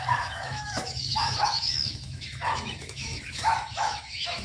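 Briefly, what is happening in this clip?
Aviary birds chirping and calling in short repeated notes.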